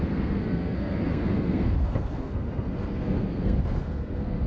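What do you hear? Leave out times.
Cabin noise heard at the window seat of a Boeing 787-8 rolling along the runway: a steady, loud low rumble from its Rolls-Royce Trent 1000 engines and the ground roll.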